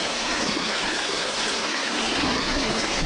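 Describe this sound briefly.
Steady rain falling on forest leaves and the hikers' gear, a dense hiss dotted with many small drop clicks, with a few louder thumps from walking on the wet trail.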